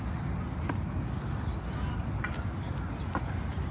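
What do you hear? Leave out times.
Outdoor ambience: a steady low rumble of distant traffic.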